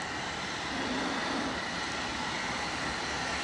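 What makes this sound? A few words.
train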